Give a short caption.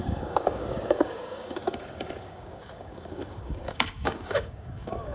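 Skateboard wheels rolling over concrete with a steady low rumble, broken by several sharp clacks of the board's tail popping and the deck slapping down.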